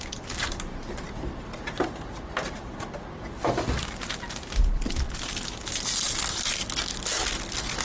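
Foil wrappers of 2020 Bowman Jumbo baseball card packs being torn open and crinkled by hand, in scattered rustles and clicks. The crinkling is densest from about four and a half to seven seconds in.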